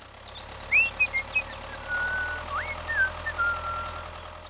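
Tractor engine idling steadily with a low hum. High whistled chirps sound over it: a few short rising and falling ones about a second in, then two longer held notes.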